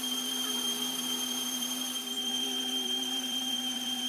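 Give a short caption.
Metal lathe running with a gear turning in its chuck while a boring bar works inside the bore.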